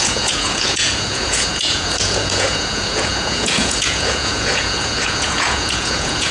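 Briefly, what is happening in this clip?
Close-up chewing and crunching of green papaya salad and raw vegetables, a run of irregular crisp crunches and clicks.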